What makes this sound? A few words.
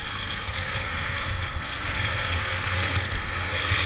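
skiing wind noise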